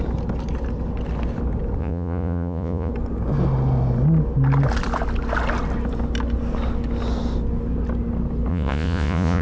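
Water sloshing and splashing beside a kayak as a hooked smallmouth bass is played to the boat, with a few short sharp splashes and knocks.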